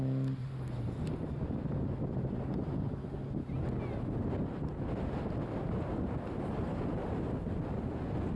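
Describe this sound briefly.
Two rally cars passing one after the other at full throttle on a special stage. The engines rev up through the gears.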